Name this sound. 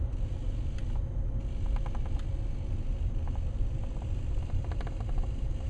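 servo motor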